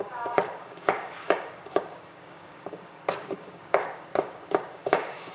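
Kitchen knife chopping raw pumpkin into bite-size chunks on a plastic cutting board: about a dozen sharp chops at an uneven pace, with a pause of about a second partway through.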